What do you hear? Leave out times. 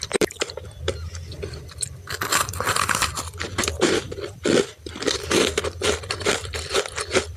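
Someone biting and chewing chunks of refrozen freezer frost.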